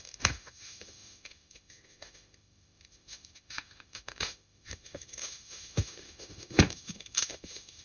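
Plastic wrapping being torn and crinkled open by hand, in scattered sharp crackles and rips, the loudest about six and a half and seven seconds in. A voice starts speaking near the end.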